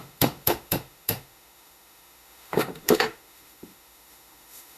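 Light hammer taps on a steel punch, knocking an AR-15 hammer pin part way out of the aluminium lower receiver: five quick taps about a third of a second apart, then a short cluster of louder knocks about three seconds in.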